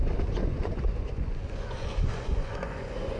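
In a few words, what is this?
skateboard wheels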